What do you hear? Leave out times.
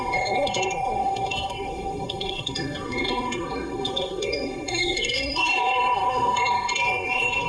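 Koshi chime, a bamboo-tube wind chime, moved by hand so that its clapper strikes the tuned metal rods inside at irregular moments. Its clear notes ring on and overlap.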